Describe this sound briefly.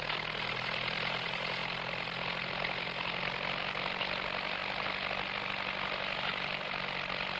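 Farm tractor engine running steadily as it pulls a field implement.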